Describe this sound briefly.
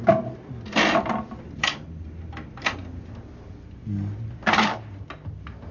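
Clicks, knocks and a few short rustles of a vinyl record being handled and put on a record player.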